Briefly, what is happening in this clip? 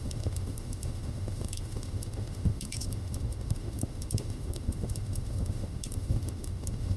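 Burning charcoal coals in a barbecue grill making little plinky sounds: scattered tinkling pings and crackles over a steady low rumble.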